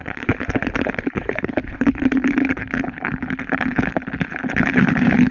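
Water spray from a pool fountain pattering and splashing on the water right at a camera held at the waterline: a dense, crackling rush of droplets. It cuts off abruptly near the end.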